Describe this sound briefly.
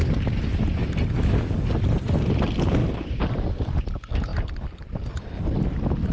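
Wind buffeting the microphone of a camera on a mountain bike riding fast downhill, with the rumble of knobby tyres on a dirt trail and scattered clicks and knocks from the bike rattling over rough ground.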